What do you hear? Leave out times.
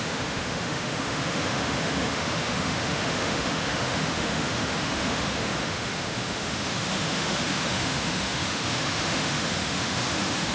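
Whitewater of Brooks Falls rushing loudly and steadily as the river pours over the falls and churns below.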